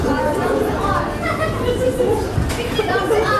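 Indistinct chatter of several people's voices, some of them high-pitched, over a low steady rumble.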